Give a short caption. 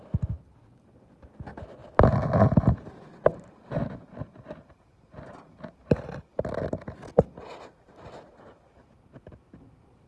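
Irregular knocks, clicks and scraping as an inspection camera is worked around the inside of a Cessna 150 horizontal stabilizer, its probe rubbing and bumping against the metal structure.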